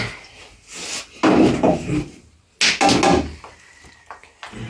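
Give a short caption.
A metal ladle scraping and knocking against a pan and metal bowls as stew is dished out, with bowls set down on the floor; an irregular run of knocks and scrapes.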